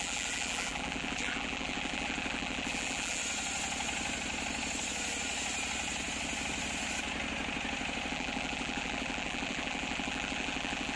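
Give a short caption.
Belt-driven circular saw bench powered by a stationary engine running steadily, its blade ripping through waru (sea hibiscus) planks.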